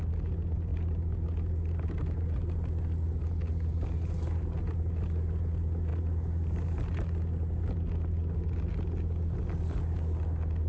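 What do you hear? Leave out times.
Motorcycle running at a steady speed while being ridden, heard as a loud, even low rumble with a steady engine drone.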